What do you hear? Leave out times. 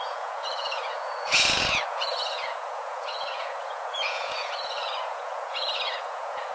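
Gulls calling, many short high cries over a steady hiss.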